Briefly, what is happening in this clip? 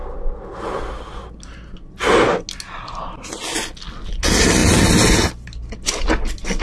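Close-miked eating sounds: wet chewing and mouth clicks over rice, fried egg and Spam.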